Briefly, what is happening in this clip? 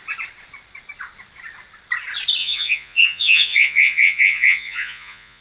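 Birds chirping and singing: bursts of rapid, high trilled notes and varied calls, broken by short pauses.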